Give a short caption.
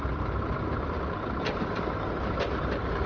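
Old tractor engines, among them Dutra tractors, running as one tractor after another drives past in a slow procession, a steady low engine rumble with pitch that shifts as each one passes.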